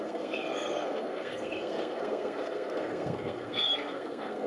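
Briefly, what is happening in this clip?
Short, high waterbird calls that slide down in pitch, several of them.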